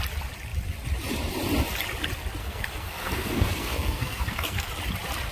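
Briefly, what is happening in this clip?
Wind buffeting the microphone: a steady low rumble with a rushing hiss over it.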